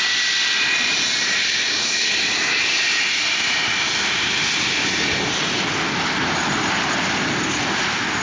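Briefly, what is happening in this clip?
English Electric Lightning's two Rolls-Royce Avon turbojets running.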